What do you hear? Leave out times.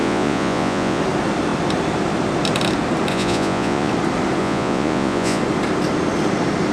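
Bauer GB 50 hydraulic diaphragm-wall grab rig running steadily with a constant hum.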